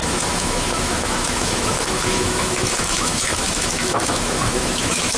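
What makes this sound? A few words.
parakeet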